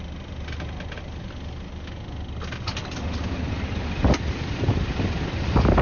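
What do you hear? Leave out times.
Scania R480 truck's diesel engine idling steadily, heard from inside the cab.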